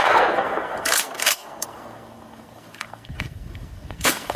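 Benelli Nova pump-action 12-gauge shotgun firing 2¾-inch small game loads. The echo of a shot fades at the start, two sharp clacks of the pump being worked come just over a second in, and a second gunshot near the end is followed by its echo.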